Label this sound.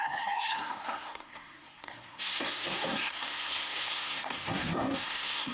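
cooking pot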